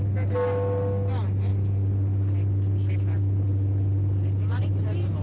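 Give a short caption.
Turboprop airliner's propeller engines droning steadily in the cabin: a loud, even, deep hum with a strong low tone.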